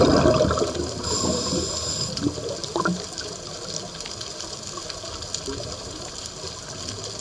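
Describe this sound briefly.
Scuba diver's regulator underwater.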